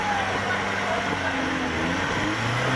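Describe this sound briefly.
A Suzuki 4x4's engine revving up and down as it crawls over rough ground off-road. Its pitch swells and falls repeatedly.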